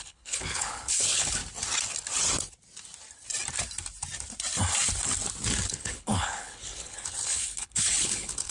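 Rustling and scraping of a caver's clothing and body against sand and rock while squeezing through a tight crawlway, in irregular bursts.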